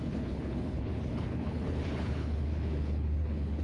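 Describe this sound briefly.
Boat engine running with a steady low drone while wake and waves rush and splash along the hull, with wind buffeting the microphone and a few brief louder surges of spray.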